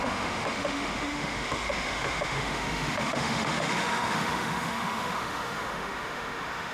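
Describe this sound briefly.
Dresden tram running on its rails.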